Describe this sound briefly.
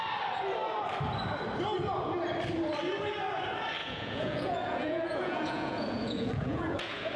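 Indoor basketball game: a ball bouncing on the hardwood court amid players' and onlookers' voices, echoing in a large gym.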